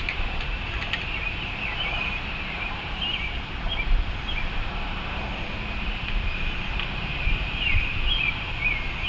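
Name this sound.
birds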